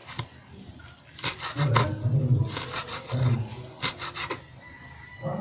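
Kitchen knife slicing spring onion stalks on a cutting surface, in short runs of quick cuts with low knocks, about four runs in all.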